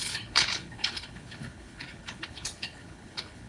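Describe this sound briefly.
Nuts and bolts being snugged up finger tight on the steel frame of a Dake tabletop hydraulic press: faint metallic clicks and rattles.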